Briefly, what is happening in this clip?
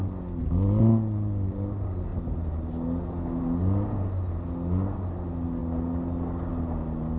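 2018 VW Golf R's turbocharged 2.0-litre four-cylinder, fitted with a cold air intake and a resonator delete.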